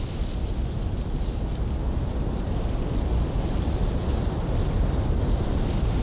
Galeliai, Lithuania, dried grass
very strong wind. microphones hidden in the dried grass.
Utenos rajono savivaldybė, Utenos apskritis, Lietuva, 28 December, 16:30